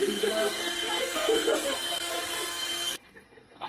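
A small electric vacuum motor running steadily with a high whine. It stops abruptly about three seconds in.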